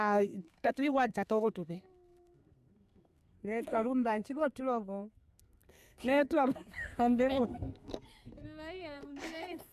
Simatelele, Binga, Zimbabwe - I'm Polina Munenge, a weaver....
Polina Munenge is a member of Simatelele Women’s Forum and a weaver. In her interview she talks about a number of common weaving patterns among the women. She also explains how the weavers are selling their products.
a recording by Ottilia Tshuma, Zubo's CBF at Simatelele; from the radio project "Women documenting women stories" with Zubo Trust, a women’s organization in Binga Zimbabwe bringing women together for self-empowerment.
Zambia, 26 July, 19:00